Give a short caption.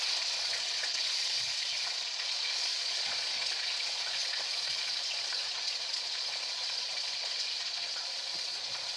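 Pork rib pieces sizzling in hot rapeseed oil in a cauldron, just added to the heated oil to sear, with a spatula stirring them.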